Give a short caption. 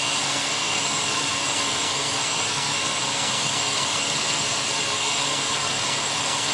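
Countertop blender running at high speed, blending a full jar of watermelon into juice.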